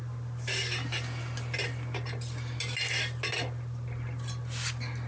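Scattered light clicks, knocks and rustles of someone shifting position and handling a tripod, with a sharper click a little past halfway, over a low steady hum.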